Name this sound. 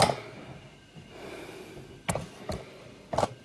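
parts handling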